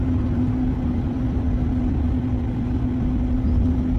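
A steady machine hum with one low, even tone under a constant background noise.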